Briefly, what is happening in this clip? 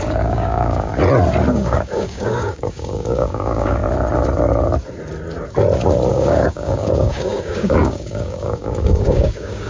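A spotted hyena and a pack of African wild dogs calling as they clash over a kill.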